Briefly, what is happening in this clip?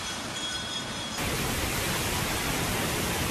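Surf breaking on rocks.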